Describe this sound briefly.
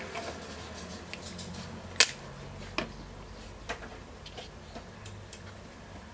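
Finger-pump spray bottles of Distress Oxide ink misting onto card.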